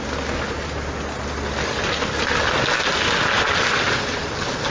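ODYS NEO E100 electric scooter's tyres rolling over a rough path patched with coarse fresh gravel: a steady rolling rumble with fine crackling of grit under the tyres, the crackle thickening about two and a half seconds in.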